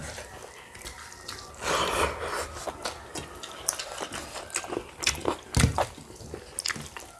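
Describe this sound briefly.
Two people eating rice and fish pakoda curry with their hands: close, wet chewing and smacking mouth sounds with many small clicks, louder in a few short spells.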